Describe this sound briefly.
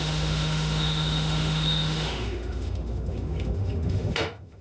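Hand dryer in a Metro-North M7 railcar restroom's sink unit.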